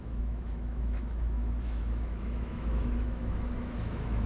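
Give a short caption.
A motor vehicle's engine running nearby.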